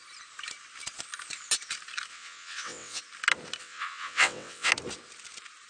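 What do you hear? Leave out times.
A hammer tapping insulated cable staples into a wooden stud.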